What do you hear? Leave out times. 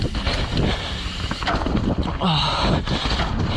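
Wind buffeting the microphone over the rumble and clatter of a mountain bike ridden fast down a rough trail.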